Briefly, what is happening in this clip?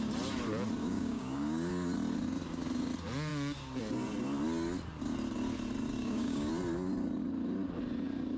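Off-road motorcycle engine being ridden hard, its pitch rising and falling again and again as the throttle is opened and closed and the gears change.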